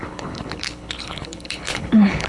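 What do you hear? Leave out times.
Adhesive tape seal being picked and peeled off a jar lid.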